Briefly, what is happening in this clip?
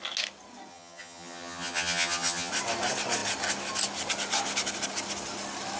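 Handling noise: irregular rubbing and scraping with scattered sharp clicks and knocks.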